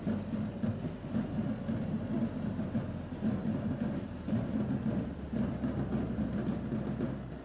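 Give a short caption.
Farm tractor engine running steadily as the tractor drives slowly past, pulling a trailer.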